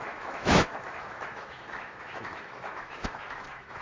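Audience applauding, the clapping slowly thinning out toward the end, with one loud thump less than a second in.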